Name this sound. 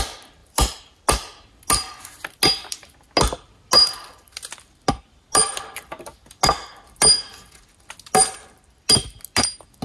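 tool strikes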